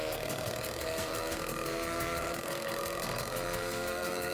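Ported 66/80cc China Doll two-stroke engine of a motorized bicycle running hard through a custom YZ85 expansion-chamber exhaust as the bike accelerates, its pitch stepping up and down slightly with the throttle. The engine is still warming up.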